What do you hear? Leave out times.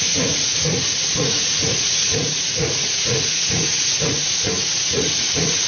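4-4-0 steam locomotive No. 17 moving slowly with its cylinder cocks open.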